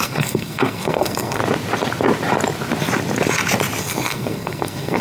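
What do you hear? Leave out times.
Close-miked chewing and crunching of a spoonful of chocolate cream dessert topped with small white crunchy pieces, with many sharp, irregular mouth clicks and quieter pauses between bites.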